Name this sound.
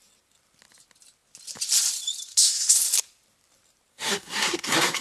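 hand saw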